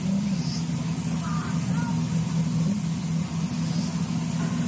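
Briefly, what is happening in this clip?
A steady low hum, like a motor running, with a few faint short high calls over it.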